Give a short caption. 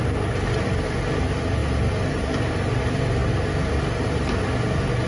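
A ladle stirring simmering chikuwa-and-vegetable broth in a frying pan, with a few light clicks of the ladle against the pan, over a steady low rumble.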